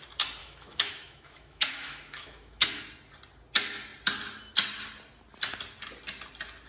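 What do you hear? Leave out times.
A hand-held plastic dinosaur toy clacking over and over.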